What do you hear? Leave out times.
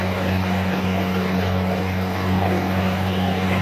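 Kubota DC-70 combine harvester running under load while harvesting rice.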